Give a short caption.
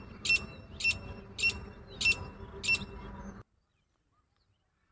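Female grey francolin calling.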